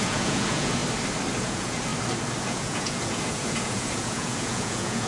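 Steady hiss of wintry precipitation falling, with a few faint ticks of drops landing.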